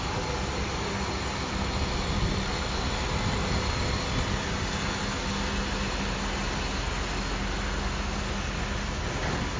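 Heavy diesel engine of a heavy-haul truck and multi-axle modular trailer rig running steadily as it moves slowly under load: a loud, continuous low drone with a constant hum.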